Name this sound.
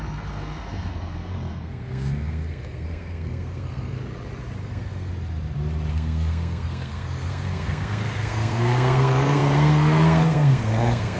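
car engine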